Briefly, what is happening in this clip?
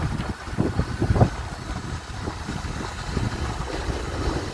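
Wind buffeting the microphone as power wheelchairs roll along a concrete path.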